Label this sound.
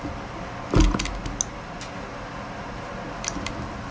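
hand handling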